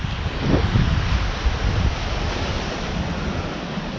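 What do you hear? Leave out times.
Wind buffeting the microphone over a steady wash of ocean surf.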